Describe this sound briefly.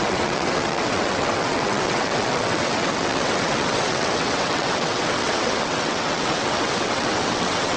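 Whitewater rapids rushing steadily, a continuous even roar of churning water.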